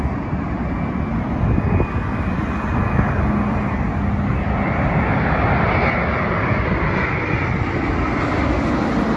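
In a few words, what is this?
jet airliner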